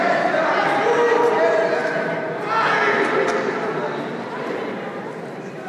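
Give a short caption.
Several voices calling out and talking over each other, echoing in a large sports hall.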